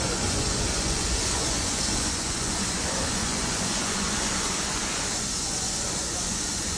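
Steam locomotives moving slowly past at close range, with a steady hiss of steam over a low rumble.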